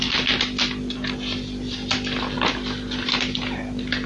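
Paper pages of a handmade notebook being turned and handled: short rustles and crackles, a cluster of them near the start and a few more later on. A faint steady low hum runs underneath.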